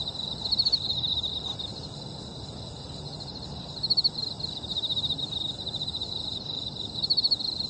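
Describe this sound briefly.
Summer-night insect chorus in grass: a steady high-pitched shrill from many insects.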